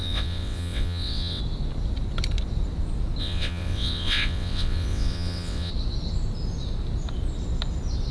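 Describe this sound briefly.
Garden songbirds chirping and singing in the background over a steady low rumble of outdoor noise, with scattered sharp clicks.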